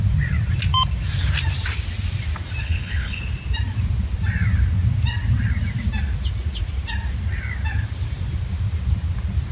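Birds calling faintly by a pond: a run of short chirping notes, some slurring downward, over a steady low rumble, with a couple of clicks about half a second in.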